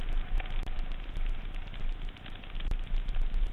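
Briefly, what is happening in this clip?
Mountain bike riding fast down a dirt singletrack, picked up by a camera riding with it.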